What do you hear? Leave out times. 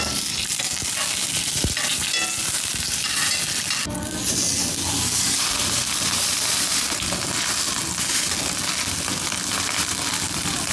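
Ribeye steak frying in beef tallow in a hot pan: a steady sizzle.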